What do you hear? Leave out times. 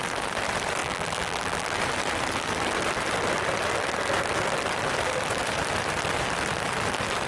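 Steady rain hiss with fine pattering of drops, unchanging throughout.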